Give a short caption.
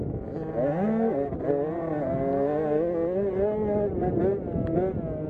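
KTM SX50 minibike's small two-stroke engine heard on board, revs rising and falling as it is ridden hard.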